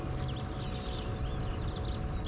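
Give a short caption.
Songbirds calling and singing, a dense run of short, quick chirps and trills that goes on throughout, over a low steady rumble and a faint steady hum.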